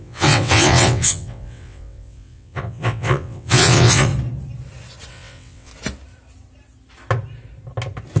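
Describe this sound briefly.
Cordless drill driving the transmission mounting screws of an Easy 15 kg washing machine in repeated short bursts, about a dozen, with quiet gaps between. The screws are only being snugged in a crosswise order to centre the transmission on the plastic tub, not tightened.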